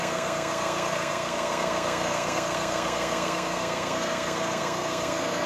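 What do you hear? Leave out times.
Small engine driving a pineapple-leaf decorticator drum, running steadily just after being started, with no leaves being fed.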